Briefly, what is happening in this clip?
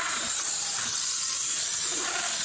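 X-1000 single-roller CNC spinning machine forming a 1.2 mm carbon steel blank into a pot.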